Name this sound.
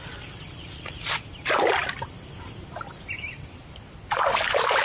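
water splashing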